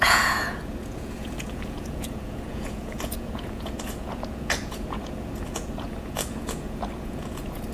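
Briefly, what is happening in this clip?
Close-miked drinking of coconut sugarcane juice straight from a plastic cup: swallows and small wet mouth clicks.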